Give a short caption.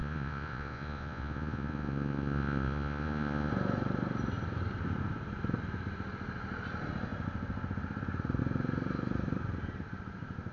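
Motorcycle riding in slow road traffic.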